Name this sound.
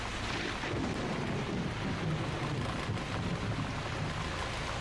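thunderstorm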